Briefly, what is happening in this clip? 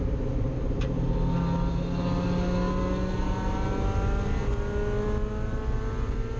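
Mazda Miata race car's four-cylinder engine heard from inside the cabin, running hard at race speed.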